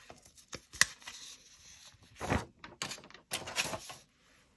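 Sheets of paper being handled on a wooden desk: a written sheet slid away and a blank one laid down, in several short rustles with scattered light clicks and taps, a sharp click about a second in.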